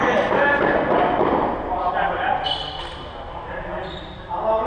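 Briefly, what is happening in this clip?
Voices calling out in an echoing sports hall, with a few sharp thuds of a ball on the floor.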